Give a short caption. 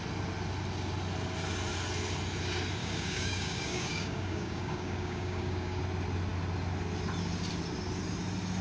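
Steady diesel drone of an excavator at work beside an idling dump truck. Several sharp bangs and rushes of soil and rock come as buckets are dumped into the truck's steel tipper bed.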